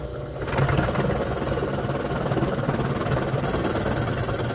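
Bench drill press running and boring a hole into a block of softwood, the motor's steady hum under the noise of the bit cutting wood. The cut eases briefly about half a second in, then bites again.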